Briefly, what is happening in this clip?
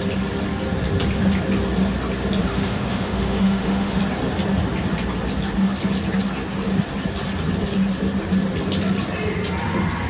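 Steady trickling and splashing of rainwater after a storm, runoff still running and dripping, with a few sharp drip-like ticks and a faint low hum underneath.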